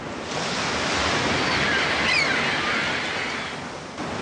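Ocean surf washing onto a beach, swelling to a peak about two seconds in, easing off, then swelling again near the end, with a few short high chirps over it.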